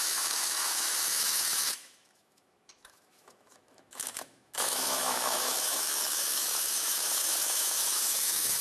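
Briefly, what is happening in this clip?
A power ratchet on a 14 mm socket running out the four wheel bearing bolts.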